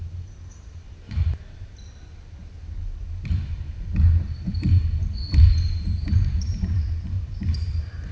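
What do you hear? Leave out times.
Basketball dribbling and bouncing on a hardwood gym floor during play, with thuds of bounces and feet and short high sneaker squeaks.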